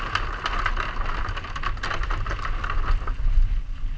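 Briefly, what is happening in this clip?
Mountain bike descending a dirt forest trail, heard from a helmet-mounted camera: wind buffeting the microphone, tyres on dirt and the bike rattling over bumps, with many sharp knocks from roots and wooden planks.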